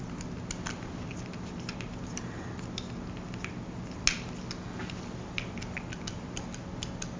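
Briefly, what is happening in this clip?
Scattered small clicks and ticks of a nut driver turning M3 hex cap screws into a mecanum wheel's hex adapter, the tool and parts knocking as they are handled, over a faint steady hum.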